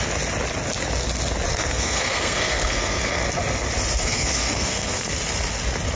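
Sauced pork steaks and chicken breasts sizzling faintly on a wire grill over charcoal, a steady hiss with a few small pops.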